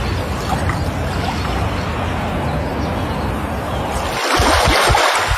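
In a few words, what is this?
sea waves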